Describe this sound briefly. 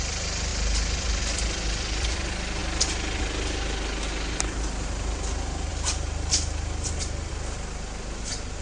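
2007 Mitsubishi Pajero SUV's engine idling steadily, with a few sharp clicks over the hum.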